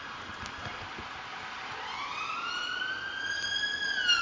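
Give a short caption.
Emergency-vehicle siren sounding a slow wail.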